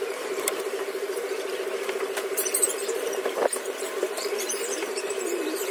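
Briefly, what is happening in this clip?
Small handheld rotary engraving tool running steadily while its bit scratches and carves into wood. The motor's pitch wavers slightly as the bit bites, with scattered small scraping clicks.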